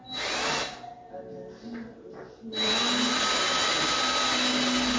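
A power tool with a small motor. It runs briefly about half a second in, then starts again near three seconds in and keeps running steadily with a thin whine.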